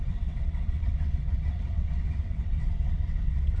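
Street rod's carbureted engine idling steadily, a low even rumble heard from inside the cabin, warming up just after a cold start.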